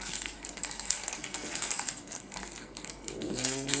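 Foil Lego minifigure blind bag crinkling in the hands as it is pulled open, in a run of small crackles. A short hummed voice tone comes in near the end.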